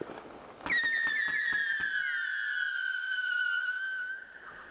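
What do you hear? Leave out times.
Miracle 'Red, White & Boom' 40-shot 500-gram firework cake firing: a string of sharp bangs with crackling breaks.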